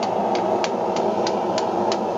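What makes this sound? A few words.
wire brush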